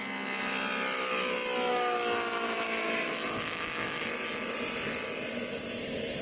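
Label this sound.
model aircraft engine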